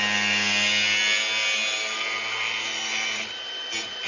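Milwaukee cordless angle grinder with a cutting disc grinding through trim at the edge of a car's front grille: a steady motor whine with a hissing cut, easing off briefly near the end.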